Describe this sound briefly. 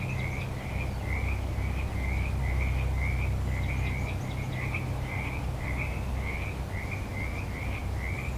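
Frogs calling in a continuous chorus.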